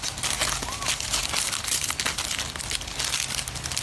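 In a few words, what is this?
plastic wrapper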